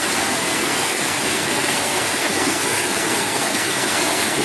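Shallow river running fast over rocks in small rapids: a steady, even rush of water.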